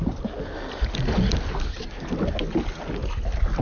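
Wind rumbling on the microphone and sea water slapping against a small boat's hull. A few sharp clicks come through about one to two and a half seconds in, and a heavier knock near the end.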